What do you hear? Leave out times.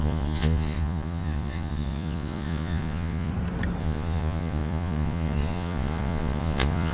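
Insects chirring steadily in one high, even buzz, faint, over a low rumble, with a few soft clicks here and there.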